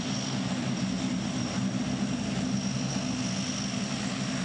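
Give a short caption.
Four Allison T56 turboprops of a Lockheed P-3 Orion-type aircraft running at taxi power: a steady low propeller drone with a thin high turbine whine on top.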